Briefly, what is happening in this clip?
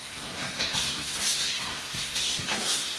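Packaging line with an HM 4000S servo cross web labeller running.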